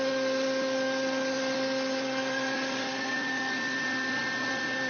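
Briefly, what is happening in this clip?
Spindle of a Fulltek PA-3713 CNC machining center running at speed and routing solid wood: a steady whine of several held tones over the rushing noise of the cut.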